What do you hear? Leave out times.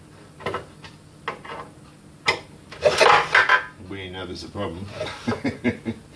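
Metal parts of a lawn mower being handled and adjusted: scattered clinks and knocks.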